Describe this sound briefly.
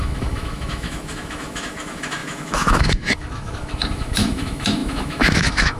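Light hammer taps on a bent steel pin gripped in a lathe chuck, knocking it toward centre. The sharp metallic knocks come in small groups.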